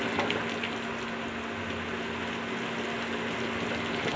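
Pot of chicken broth with vegetables simmering, a steady bubbling hiss as it cooks until tender, over a low steady hum, with a few light ticks.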